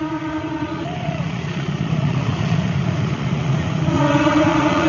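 CC 203 diesel-electric locomotive approaching, its engine rumble growing steadily louder, sounding its horn: a blast of about a second at the start and a long blast beginning about four seconds in.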